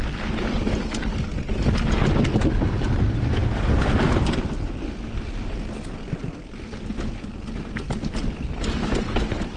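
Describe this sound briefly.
Full-suspension mountain bike descending a dirt trail at speed: a continuous rumble of knobby tyres on dirt and gravel, with the frame and chain clattering over bumps in many sharp knocks. Wind buffets the camera's microphone throughout.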